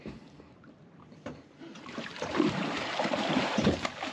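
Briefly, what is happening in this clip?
A big catfish thrashing and splashing hard at the surface while it is scooped into a landing net beside the boat.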